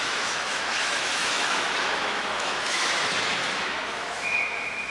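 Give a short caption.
Ice hockey play in an arena: skates scraping and carving the ice, with scattered knocks of sticks and puck, as an even wash of noise.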